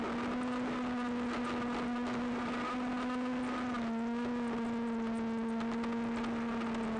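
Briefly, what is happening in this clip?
Model A-10 Warthog's motor running at part throttle, a loud steady whine.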